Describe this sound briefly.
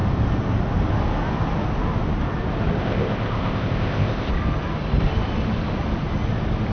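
Steady outdoor ambience of a busy plaza: a continuous rush of splashing fountain water under the murmur of many people's voices, with a low rumble.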